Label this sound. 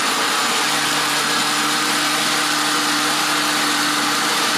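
blender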